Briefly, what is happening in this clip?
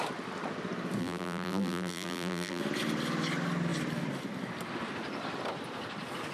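Steady outdoor din of running vehicle engines.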